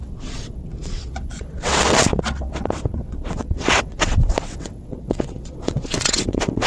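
Footsteps on concrete and grit with clothing rustling, uneven and irregular, with a louder rustle about one and a half seconds in.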